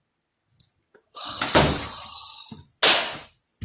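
An interior room door being handled: a faint latch click, a longer noise as the door moves, then a sudden sharp thud about three seconds in and a shorter knock just before the end.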